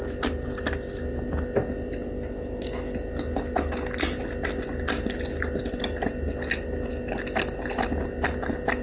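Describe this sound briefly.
A person chewing mouthfuls of spicy instant ramen noodles and chewy rice cakes, with many small wet mouth clicks in quick, uneven succession. A faint steady low hum runs underneath.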